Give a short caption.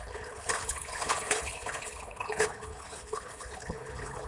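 Bench drill press running with a steady motor hum while the bit drills through the thin aluminium main frame of an overhead fishing reel, with louder bursts of cutting noise now and then as it is fed into the metal.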